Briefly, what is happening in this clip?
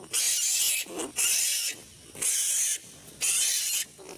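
Large flying foxes (kalong) calling: harsh, shrill screeches and squabbling chatter in quick, irregular bursts.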